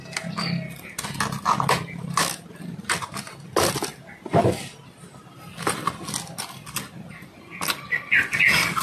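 Scattered light taps, knocks and rubbing as a stitched cowhide machete sheath and the machete are handled on a wooden workbench.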